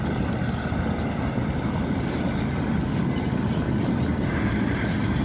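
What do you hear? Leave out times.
Heavy diesel engines of a wheel loader and a truck running under load, a steady dense rumble.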